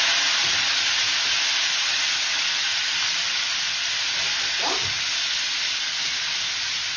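Freshly drained mezze maniche pasta sizzling in hot rendered guanciale fat in an aluminium frying pan: a loud, steady hiss from the water on the pasta hitting the fat, easing slowly.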